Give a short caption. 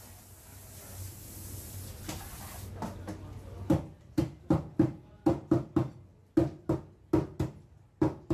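Knife knocking on a cutting board as fish is cut, in scattered sharp knocks.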